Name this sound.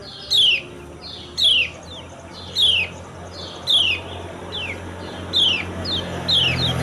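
white-eye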